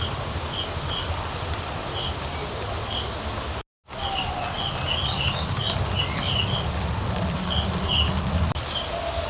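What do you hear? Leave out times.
Outdoor insect chorus: an even, repeating high chirping over a steady high-pitched whine.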